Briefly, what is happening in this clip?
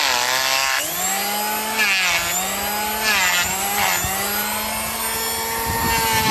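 Handheld electric planer shaving down a hoof. Its motor pitch sags each time the blade bites into the horn and picks back up between cuts, again and again, with a harsh rasp on every pass.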